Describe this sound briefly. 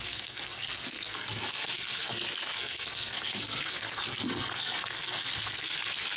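Food frying in hot oil in a pan.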